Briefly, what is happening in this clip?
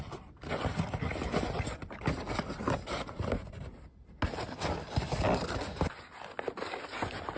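Origami paper being folded and pressed by hand into a pleated tessellation: continual crinkling and rustling with sharp creasing crackles, broken by two short pauses.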